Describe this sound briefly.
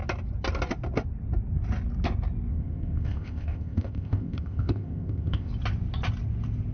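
Irregular clinking, knocking and scraping of hard objects, with a steady low rumble underneath.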